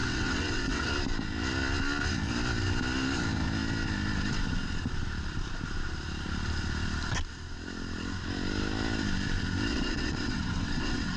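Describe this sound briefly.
Snowmobile engine running hard, its pitch rising and falling as the throttle opens and closes, with clatter from the sled.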